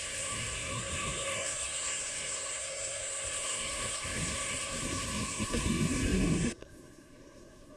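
250-size quadcopter in flight, its Racerstar 2280KV brushless motors and Gemfan triblade propellers making a steady whine of several held tones. Gusts of low rumble from wind on the microphone build up toward the end, the loudest part, and the sound cuts off suddenly about a second before the end, leaving quiet room tone.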